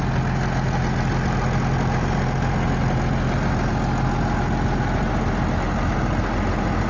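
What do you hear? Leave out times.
Massey Ferguson 2680 tractor's six-cylinder diesel engine idling steadily.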